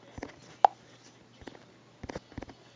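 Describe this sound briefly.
A series of short clicks and pops.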